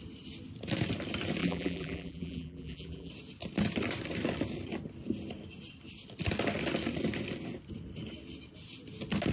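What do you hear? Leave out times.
Dry, crunchy reformed powder blocks snapped and crushed by hand, crumbling into loose powder with irregular crackling crunches.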